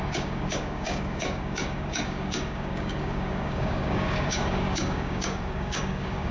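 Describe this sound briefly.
Heavy tow truck's engine idling steadily, with repeated sharp metallic clicks coming and going throughout, in clusters, from the winch cable and rigging being worked.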